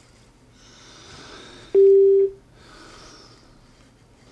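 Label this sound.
Bluetooth speaker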